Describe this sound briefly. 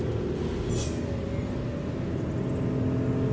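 Diesel engine of a Hino cargo truck pulling through a bend toward the listener, growing steadily louder as it approaches.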